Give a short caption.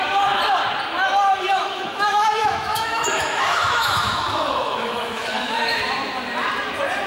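Many young people's voices shouting and chattering at once, echoing in a large sports hall, with balls bouncing and thudding on the wooden floor.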